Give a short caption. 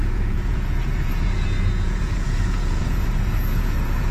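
Propellers and motors of a JT30L-606 30-litre agricultural spraying drone.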